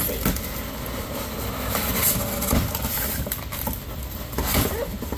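Cardboard box being opened by hand: packing tape peeled from the seam and the flaps pulled apart, giving scattered crackles and sharp clicks. The loudest crack comes a little under three seconds in.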